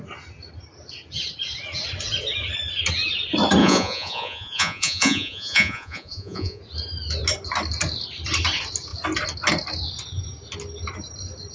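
Swallows twittering in quick chirps, over scattered clinks of metal tools and parts, with one louder metallic clank about three and a half seconds in.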